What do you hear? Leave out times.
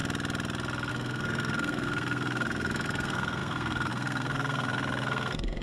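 Two-wheel walking tractor's single-cylinder diesel engine running steadily under load as it hauls a loaded trailer. Its tone shifts abruptly a few times.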